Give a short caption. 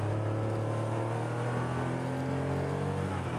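Porsche 911 Carrera 3.2's air-cooled flat-six engine, heard from inside the cabin, pulling hard through the gears on a timed run: the engine note climbs, drops back at each gear change, and climbs again several times, easing off and on for corners.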